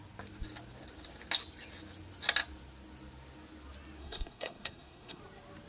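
Scattered light clicks and knocks of rusty metal motorcycle parts and hand tools being handled, as a footpeg is taken off and a tool is put to the footrest bracket. Faint bird chirps.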